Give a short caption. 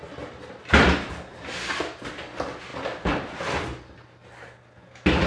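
A cardboard box being unpacked: irregular thumps and knocks as plastic jugs and spray bottles are set down on a tabletop, mixed with cardboard scraping and rustling.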